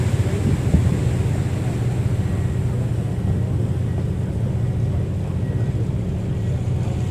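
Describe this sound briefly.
Passenger ferry's engines droning with a steady low hum over wind and water noise.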